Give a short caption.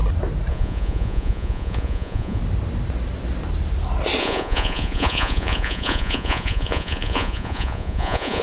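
Close-up eating sounds: metal chopsticks clicking against dishes while japchae glass noodles are slurped and chewed, with several louder slurps.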